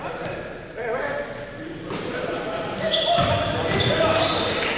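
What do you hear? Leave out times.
Players' voices calling out across a reverberant gymnasium during a basketball game, with a basketball bouncing on the hardwood floor.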